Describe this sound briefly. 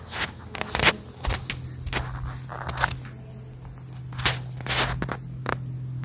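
Handling noise from a phone being carried and moved.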